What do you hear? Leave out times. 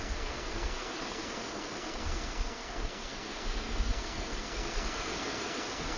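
Moderate wind blowing through trees and bushes.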